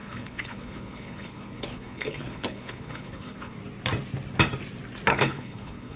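Close-miked eating sounds: small scattered clicks of chewing, then several louder sharp clicks and short rustles about three and a half to five seconds in as a gloved hand picks up food from the dishes.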